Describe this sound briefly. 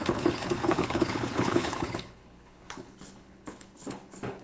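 Kitchen utensils and dishes knocking and clinking during food preparation, with one short ringing metal clink.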